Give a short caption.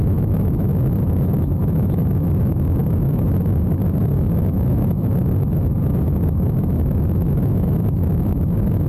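Airbus A319 cabin noise during takeoff: the jet engines at takeoff thrust and the airliner rolling down the runway and climbing away. It is a loud, steady low rumble throughout.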